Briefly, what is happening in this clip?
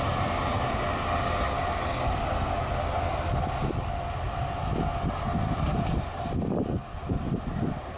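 Moka-14 diesel railcar pulling away from a station.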